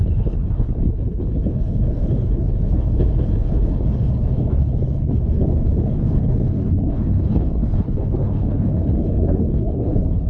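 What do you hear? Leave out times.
2021 Indian Chief Bobber's V-twin engine running under way, with wind rushing over the microphone.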